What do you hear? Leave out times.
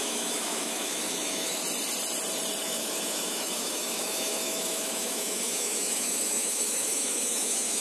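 Rubber extrusion and vulcanization line machinery running with a steady, even hiss.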